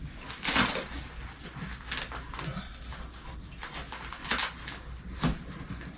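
Velcro (hook-and-loop) strip on a paramotor reserve-parachute pocket being worked over the zipper, with several short bursts of ripping and nylon fabric rustling, the strongest about half a second in.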